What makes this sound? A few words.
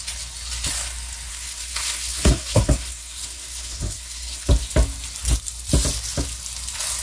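frying sausage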